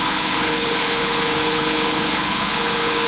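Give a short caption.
Microwave oven door endurance tester cycling the oven door.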